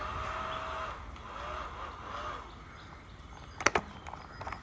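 Battery-powered 32-hole Gatling bubble gun's small motor and fan whirring steadily, then cutting off about a second in. A couple of sharp clicks follow near four seconds in.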